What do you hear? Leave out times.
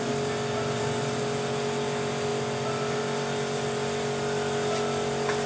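A steady mechanical hum of several fixed pitches, like an engine or electric motor running at an even speed.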